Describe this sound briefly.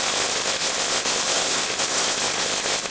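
Brothers 'Little John' 200 g firework fountain spraying sparks with a dense, continuous crackle.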